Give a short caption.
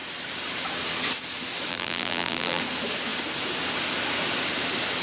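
Car assembly-line factory noise: a steady hiss and hum of machinery, with a few sharp knocks and clicks.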